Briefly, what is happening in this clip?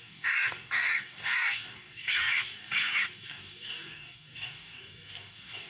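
A bird giving a quick run of six short, harsh caws.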